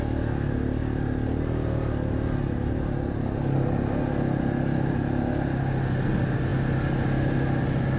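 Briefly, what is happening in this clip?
ATV engine running close to the microphone while riding a dirt trail, its pitch rising and falling as the throttle is opened and eased off.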